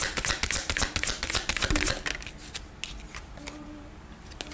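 Deck of tarot cards being shuffled by hand: a rapid run of crisp card clicks, about ten a second, that stops about two seconds in.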